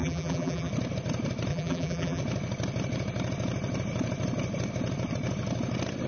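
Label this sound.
motorcycle engine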